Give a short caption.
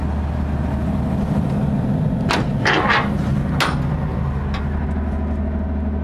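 Containerised 500 kVA diesel generator set, a Perkins engine, running steadily with no load on it (panel reading 408 V, 0 A in test mode), a deep even hum.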